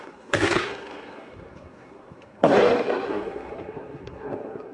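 Consumer aerial ball shell fired from a mortar tube. A sharp launch bang comes about half a second in. About two seconds later the shell bursts overhead with a louder bang that echoes and slowly fades.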